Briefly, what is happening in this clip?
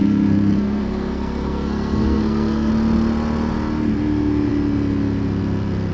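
Yamaha XT1200Z Super Tenere's 1200 cc parallel-twin engine pulling along a country road, its pitch rising as the bike accelerates and dropping back several times as it shifts gear.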